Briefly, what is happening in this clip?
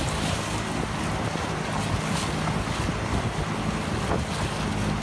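Wind buffeting the microphone over water rushing and splashing along a small inflatable boat's hull, with the boat's engine running steadily underneath, its hum shifting slightly in pitch a few times.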